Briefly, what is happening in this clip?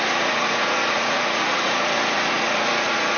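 Predator 8750 portable gasoline generator engine running steadily while powering a TIG welder.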